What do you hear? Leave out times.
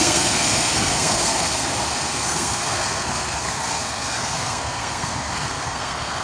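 Steam locomotive 60163 Tornado, an LNER Peppercorn A1 Pacific, and its support coach running past and away down the line. The rumble of wheels on rails fades steadily as the train recedes.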